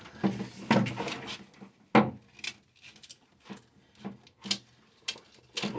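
Rubbing, scraping and light knocks of wiring being handled and fed down through a car's engine bay, with one sharp click about two seconds in.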